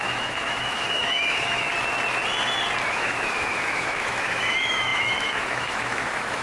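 Audience applauding steadily after the aerial act ends.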